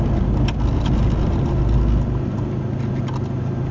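Car driving, heard from inside the cabin: a steady engine and road hum with a few light clicks. The deep rumble drops away about halfway through.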